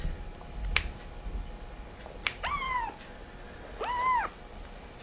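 A tabby kitten mewing twice in protest while its claws are clipped: a short falling meow about two and a half seconds in, then a longer meow that rises and falls. A sharp snip of small pet nail clippers comes about a second in, and another just before the first meow.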